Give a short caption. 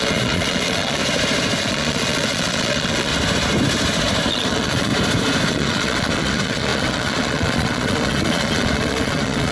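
Kubota ZT single-cylinder diesel engine of a two-wheel walking tractor running steadily under load as it drags a leveller through a flooded rice field, getting slightly fainter as the tractor moves away.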